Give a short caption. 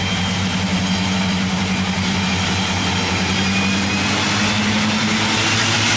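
Diesel engines of silage machinery working in a grass field, in three abrupt cuts. First a Krone BiG M self-propelled mower running steadily, its engine note rising slightly.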